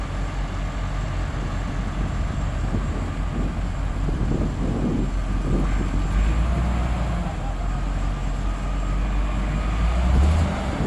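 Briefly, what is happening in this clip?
Heavy diesel engines of a wheel loader and a bulldozer running under load as they tow a stuck vacuum truck through sand.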